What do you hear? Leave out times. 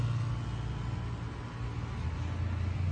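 Heat pump outdoor units in a defrost cycle, the compressors humming steadily.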